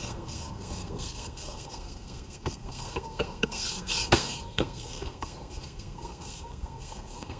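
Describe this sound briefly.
A cloth rag wiping wood stain onto a thin wooden strip: a run of faint rubbing strokes with a few light clicks and knocks of the wood.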